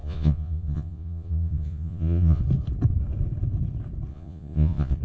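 Wind rumbling on the microphone, with a few sharp clicks and knocks: two early on and a quick cluster near the end.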